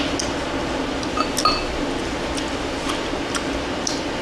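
Eating utensils clinking against dishes during a meal: light scattered taps, with one louder clink about one and a half seconds in that rings briefly.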